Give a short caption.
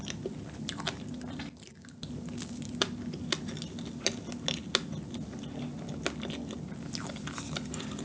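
Close-miked chewing of a mouthful of fresh-cream sponge cake: many small wet mouth clicks and smacks.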